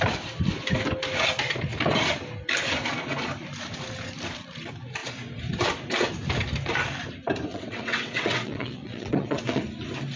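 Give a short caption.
Cut natural stone cladding strips knocking and clinking together as they are picked up, sorted and set down on a wooden scaffold plank, an irregular run of sharp knocks.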